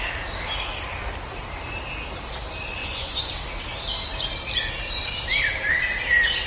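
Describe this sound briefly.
Several songbirds singing faintly, with short chirps and trills coming one after another, over a low steady hum.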